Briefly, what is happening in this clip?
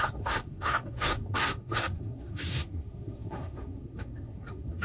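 Putty knife scraping across a plaster wall in quick runs of short strokes, spreading and smoothing wall putty over a damaged patch.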